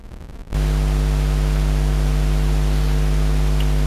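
A few low thumps, then a loud, steady low buzz that starts abruptly and holds; near the end a quick falling sweep cuts through it.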